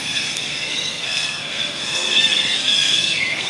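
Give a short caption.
Steady high-pitched outdoor chorus of chirping calls.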